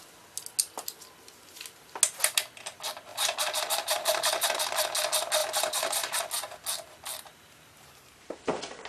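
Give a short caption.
Hand socket ratchet clicking as the transmission frame bolts are snugged up: scattered single clicks and short runs.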